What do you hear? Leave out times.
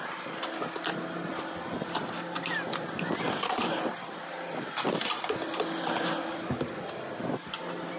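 Knocks, clicks and rustles of a handheld phone being jostled among plastic baby toys, over a steady low hum that drops out now and then.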